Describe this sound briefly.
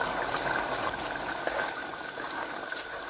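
Chickpea curry bubbling steadily in a pan on the stove, the sauce at a simmer.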